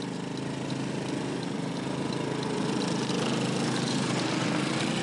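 Honda Cub's small four-stroke single-cylinder engine running and getting steadily louder as the motorcycle pulls away and rides closer, its note rising in pitch from about halfway through.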